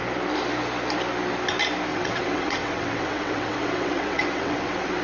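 A spoon clicking lightly against a plate and bowl while eating, a handful of short sharp clicks with several bunched together about one and a half seconds in, over a steady low hum.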